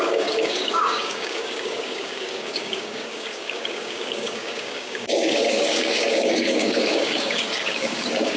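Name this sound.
water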